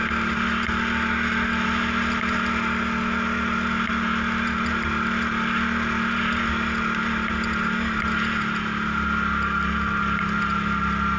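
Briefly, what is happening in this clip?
ATV engine running at a steady cruising speed while riding over a snowy trail.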